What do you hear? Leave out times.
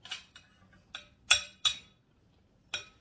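Metal fork and spoon clinking against a dinner plate.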